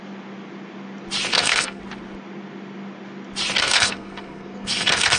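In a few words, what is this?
mouse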